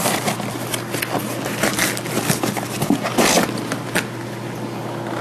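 Plastic bag and cardboard box of LED bulb packaging rustling and crinkling as they are handled, with scattered light clicks and taps and a louder rustle about three and a half seconds in.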